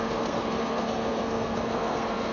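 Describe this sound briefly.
Diesel locomotive engine running steadily at an unchanging pitch, a steady hum under a dense mechanical clatter.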